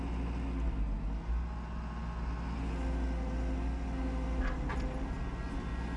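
Menzi Muck M335 spider excavator's diesel engine running steadily, heard from inside the cab, with a few brief higher-pitched sounds about four and a half seconds in.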